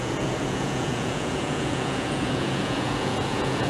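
Engines of WWII military vehicles, jeeps and a half-track, running steadily as they drive past close by.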